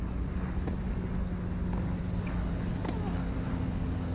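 Tennis rally on a hard court: racket strikes and ball bounces as sharp pops every second or so, the loudest about three seconds in, followed by a player's short falling grunt. A steady low engine-like hum runs underneath.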